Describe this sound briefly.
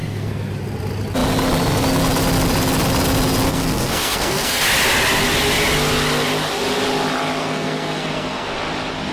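Car engines revving and held at high rpm, the pitch stepping up and down.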